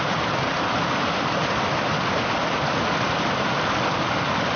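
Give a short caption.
River water rushing steadily.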